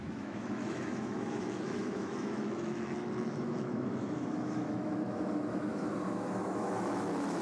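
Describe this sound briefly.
A pack of SK Modified race cars running at racing speed around the oval, several engines at once.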